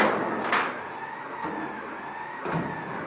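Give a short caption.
Clicks, knocks and metal rattles as a thin aluminium inspection cover is pressed into its ring in the wing skin and clecos are set with cleco pliers.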